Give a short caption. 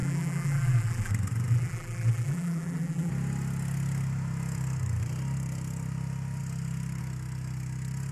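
Polaris Sportsman 500 ATV's single-cylinder four-stroke engine running, revving up and easing off as the quad is driven around.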